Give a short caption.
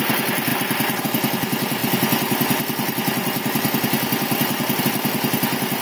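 Quincy QR-325 reciprocating air compressor pump running, belt-driven by a 5 HP single-phase electric motor and slowed to about 621 rpm.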